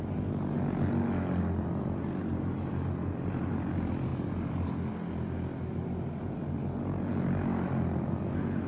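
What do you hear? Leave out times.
A pack of Senior Animal class quarter midget race cars, powered by Briggs & Stratton Animal single-cylinder engines, running flat out around a small oval.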